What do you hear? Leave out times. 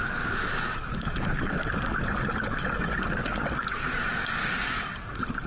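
Underwater sound picked up through a dive camera's housing: a steady crackling hiss.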